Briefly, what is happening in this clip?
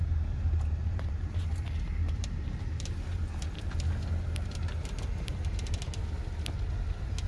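Steady low rumble of a car's engine and tyres heard from inside the cabin while driving on a gravel road, with faint voices briefly in the background.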